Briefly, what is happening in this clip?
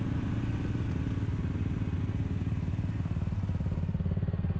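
ATV engine running steadily at an even pitch.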